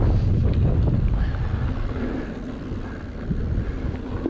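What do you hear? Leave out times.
Wind buffeting the microphone of a camera on a mountain bike riding down rough dirt single track, with scattered knocks and rattles from the bike over the trail.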